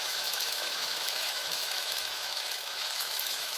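Batter-coated potato sticks deep-frying in hot oil: a steady, dense crackling sizzle as the coating sets and turns crisp.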